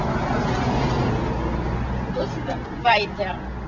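Street traffic: a motor vehicle's low engine hum that fades about two seconds in, followed by a person's voice speaking near the end.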